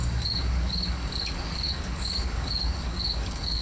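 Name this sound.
cricket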